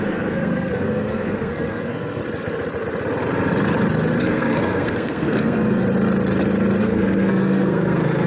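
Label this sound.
motorcycle engine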